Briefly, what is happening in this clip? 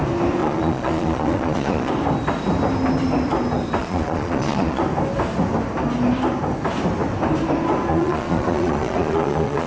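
Rankin & Blackmore triple-expansion steam engine running steadily, a continuous clanking and rattling of its cranks and valve gear with scattered sharper knocks and faint rising whines.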